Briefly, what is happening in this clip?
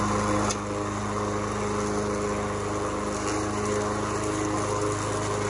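Craftsman walk-behind push mower's 140cc Briggs & Stratton single-cylinder engine running at a steady speed just after starting, with no grass to cut.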